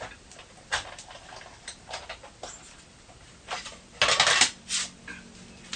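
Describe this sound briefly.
An embossing folder being run through an embossing machine.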